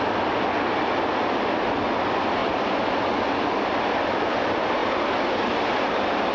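RS-25 liquid-hydrogen rocket engine firing on a static test stand: a steady, unbroken rushing noise with no change in level or pitch.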